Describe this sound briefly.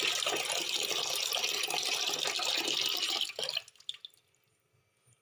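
Water running into an aluminium pot in a stainless-steel sink, filling it.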